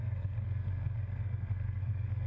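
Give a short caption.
Motorcycle cruising at a steady speed: an even low engine drone mixed with wind and road noise, with a faint steady whine above it, picked up by a camera mounted low by the front wheel.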